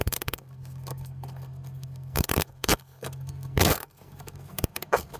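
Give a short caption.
Plastic zip ties being worked through punched holes in a stiff leather saddlebag: scraping and crackling handling sounds with scattered small clicks, over a steady low hum.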